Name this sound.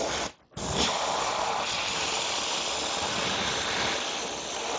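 air blow gun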